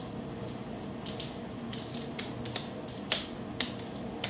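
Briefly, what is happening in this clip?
Hands patting and pressing soft scone dough into a ball, giving scattered short sharp slaps.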